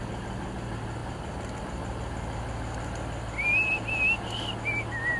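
VLocity diesel railcar idling at the platform with a steady low hum. A little over halfway through, a run of five short warbling whistle notes, the last two lower in pitch, rises over it.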